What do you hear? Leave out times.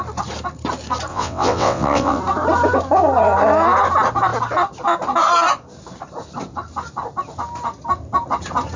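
A flock of hens clucking and calling almost without a break.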